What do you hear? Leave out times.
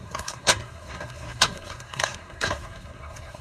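Wooden spatula and a plate knocking and scraping against a stainless steel pot as green beans are pushed off into it: about half a dozen sharp clicks and knocks over a low steady hum.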